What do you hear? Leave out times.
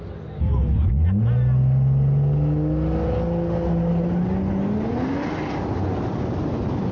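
BMW engine at full throttle in a drag race, its pitch climbing in long rising sweeps as it pulls through the gears.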